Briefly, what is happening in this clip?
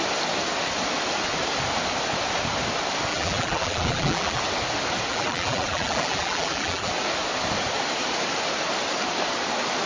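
Shallow mountain stream rushing steadily over rock.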